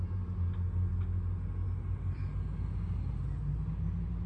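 MARC MP36 diesel-electric locomotive's EMD 16-cylinder 645 prime mover running as the train approaches: a steady low drone that shifts slightly in pitch about halfway through.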